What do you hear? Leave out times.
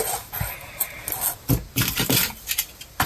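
Foam core strips and a box cutter being handled on a workbench: a run of light knocks, taps and clicks as a strip is fitted into a wooden box.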